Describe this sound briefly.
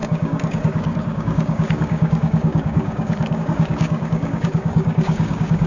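Small engine of a motorized outrigger boat running steadily, with a rapid, even chugging beat.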